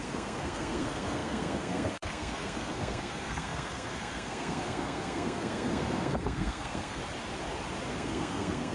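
Rhine Falls' water crashing down in a steady, full rushing noise, with wind buffeting the microphone. The sound cuts out for an instant about two and a half seconds in.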